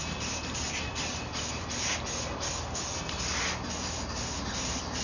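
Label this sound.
spray can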